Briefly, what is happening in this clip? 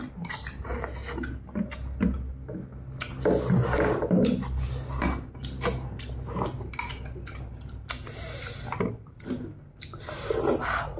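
Two people eating noodle soup: noodles and broth slurped from ceramic bowls, chopsticks clinking against the bowls, and chewing, in irregular bursts.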